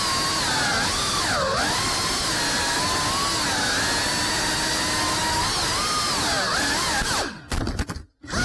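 Cinewhoop FPV drone's motors and ducted propellers whining, the pitch rising and falling as the throttle changes. About seven and a half seconds in, the sound drops away almost to nothing for about a second, then comes back.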